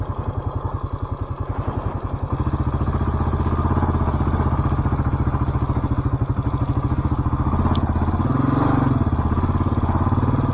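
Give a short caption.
Suzuki DR650's single-cylinder four-stroke engine running at low trail speed, its pitch rising and falling as the throttle rolls on and off.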